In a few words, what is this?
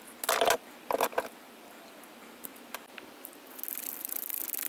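scissors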